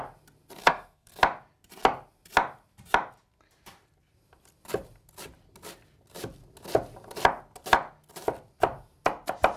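Chef's knife chopping an onion on a wooden cutting board: crisp knife strikes about twice a second. There is a short pause about three and a half seconds in, and the strokes come quicker near the end.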